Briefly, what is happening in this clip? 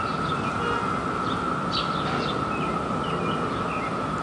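A chorus of Brood II periodical cicadas, heard as a steady, unbroken drone from the background, with short bird chirps scattered over it.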